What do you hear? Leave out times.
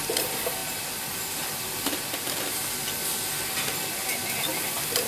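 Automatic bearing circlip assembly and inspection machine running.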